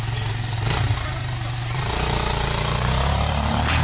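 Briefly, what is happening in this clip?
Motorcycle engine running steadily.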